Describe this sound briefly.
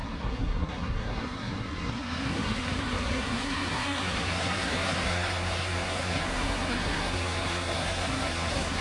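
Diesel engines of heavy earthmoving equipment, an excavator and articulated dump trucks, running steadily.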